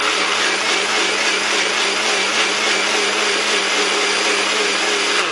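NutriBullet personal blender running steadily, its motor pureeing a thin avocado-tomatillo salsa. The motor winds down with a falling whine about five seconds in, followed by a short knock.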